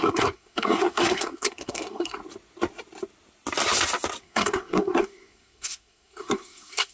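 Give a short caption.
Clear plastic packaging insert being handled and moved on a table.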